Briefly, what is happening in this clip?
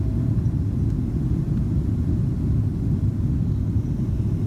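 Steady low rumble of a Boeing 777-200ER's engines and rushing air, heard inside the cabin during the climb after takeoff.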